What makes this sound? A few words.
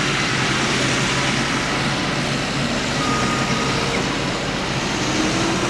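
tractor engine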